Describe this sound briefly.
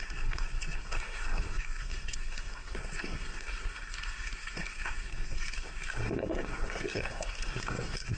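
Water sloshing and churning around a camera held underwater in the sea, heard muffled, with many scattered clicks and knocks and irregular louder surges.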